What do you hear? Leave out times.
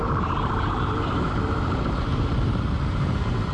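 Motorcycle engine running while being ridden along a street, with a steady rush of wind on the camera.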